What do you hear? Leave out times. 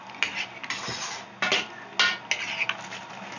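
Metal utensil knocking and scraping against a cooking pan full of chicken adobo.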